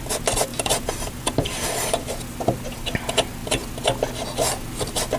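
Fingertip rubbing and scratching over the dust-caked circuit board of an old Magnavox receiver. It is faint, with scattered light scrapes and small clicks at uneven intervals.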